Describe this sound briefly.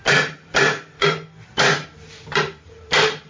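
Hammer blows tapping around the heavy drum-brake backing plate of a Chevy 14-bolt full-float axle to break it loose from the axle flange.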